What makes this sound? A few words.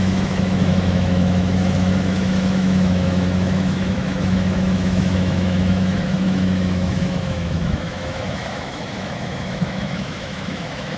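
combine harvester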